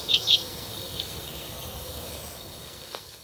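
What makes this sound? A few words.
birds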